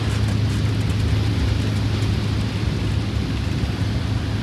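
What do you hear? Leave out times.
A Detroit Diesel 8V92TA two-stroke turbocharged V8 pulling the bus down the road, heard from inside the cab as a steady low drone.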